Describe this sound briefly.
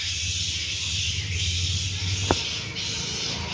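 Steady high-pitched drone of insects, lightly pulsing.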